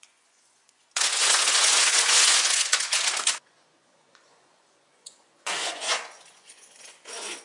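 Crinkling and rustling of packaging and fabric being handled during an unpacking, in one long loud stretch of about two seconds, then two shorter bursts near the end.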